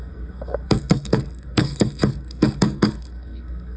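Cornstarch chunks crunching and cracking: nine sharp crunches in three quick groups of three.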